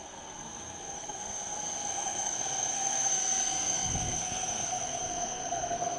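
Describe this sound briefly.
E7/W7-series Hokuriku Shinkansen train pulling in alongside the platform as it slows for its stop.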